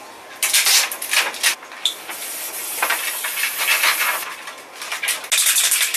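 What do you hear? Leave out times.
Aerosol spray-paint can.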